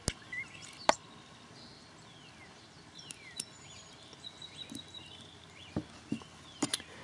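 Scattered small metal clicks and taps, irregularly spaced, as a screwdriver tip works against an M1 Carbine's bolt and extractor. Faint birdsong chirps around the middle.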